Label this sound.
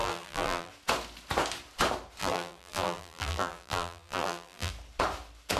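percussion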